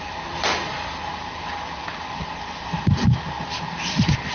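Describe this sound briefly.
Small creaks and knocks as a person climbs out of a Humvee's rear bed platform and steps down over the tailgate.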